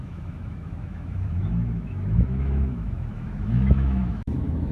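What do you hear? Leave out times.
Car heard from inside its cabin.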